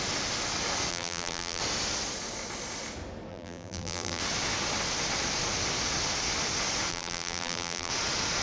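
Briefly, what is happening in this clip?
A Panasonic welding robot's MIG arc hissing and crackling steadily as the torch lays a weld.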